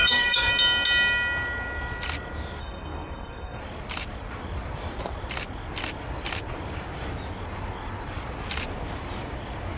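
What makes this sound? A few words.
bell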